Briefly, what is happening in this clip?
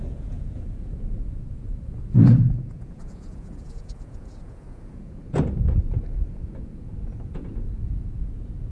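A room's sliding window being opened by hand.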